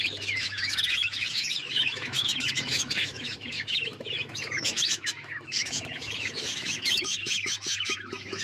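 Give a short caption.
A flock of budgerigars chattering continuously, a dense mix of warbles, chirps and sharp squawks.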